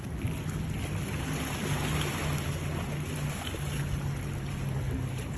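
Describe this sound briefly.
Twin outboard motors of a Grady-White center-console boat running at speed, a steady low drone that slowly fades as the boat moves away. Wind buffets the microphone and water rushes underneath.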